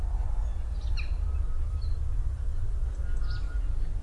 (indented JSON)
{
  "title": "ooij, hotel garden",
  "date": "2011-11-04 15:18:00",
  "description": "Early Fall. Walking in the garden of the Oortjeshekken Hotel in the early morning. The sound of several bird voices including wild gooses that gather on a nearby meadow. In the distance church bells and the sound of planes and traffic passing by\ninternational village scapes - topographic field recordings and social ambiences",
  "latitude": "51.86",
  "longitude": "5.93",
  "altitude": "14",
  "timezone": "Europe/Amsterdam"
}